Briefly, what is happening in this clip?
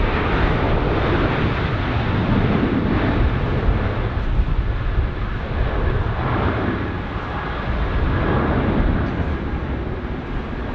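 Boeing 777-300ER's GE90 jet engines spooling up to takeoff thrust.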